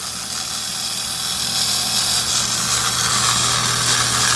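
Steady electric hum of the EDM setup's coolant water pump, with coolant running and splashing out of a plastic-bottle splash cup into the tank; the splashing grows louder from about two seconds in.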